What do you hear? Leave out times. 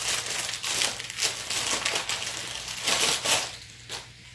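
Packaging crinkling and rustling as the box contents are handled and unpacked, with irregular crackles and small tears.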